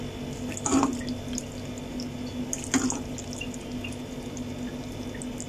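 Silicone spatula working thick, creamy pasta in a frying pan, with two short wet squelches about half a second in and about two and a half seconds in, and small faint ticks between, over a steady low hum.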